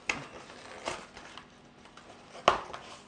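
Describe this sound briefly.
A cardboard pizza box being torn open and a shrink-wrapped frozen pizza slid out of it. Rustling and several sharp crackles of card and plastic.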